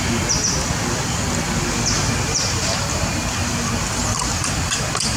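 Outdoor ambience: a steady low rumble, with a small bird chirping now and then and a few sharp clicks near the end.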